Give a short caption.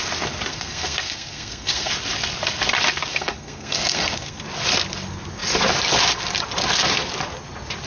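Plastic garbage bags rustling and crinkling in irregular bursts as they are pulled and shifted by hand in a dumpster.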